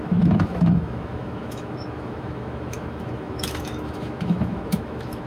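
A plastic mounting grid being handled and turned on a plastic box by gloved hands: a few dull knocks about half a second in, the loudest just after, then light clicks and clinks of small tools being handled, over a steady faint hum.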